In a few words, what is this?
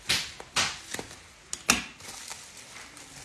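plastic wrapping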